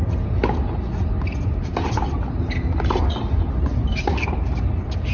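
Tennis ball struck back and forth in a baseline rally on a hard court: four sharp pops about a second apart, over a steady low background rumble.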